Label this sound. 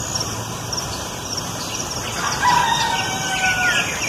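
rooster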